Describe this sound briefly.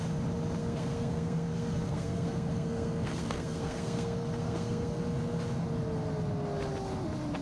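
Pickup truck engine and road noise heard from inside the cab while driving. It runs steadily at cruising speed.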